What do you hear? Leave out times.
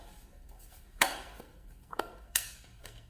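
Sharp plastic clicks and knocks at irregular intervals, four or five of them loud, as the white plastic motor-and-pump housing of a Kärcher K2 pressure washer is handled and worked on by hand.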